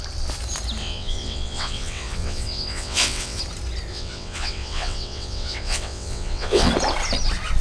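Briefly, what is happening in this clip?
Small birds chirping in short repeated calls, with a few sharp clicks and a steady low hum.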